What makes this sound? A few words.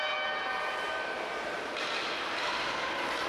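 horn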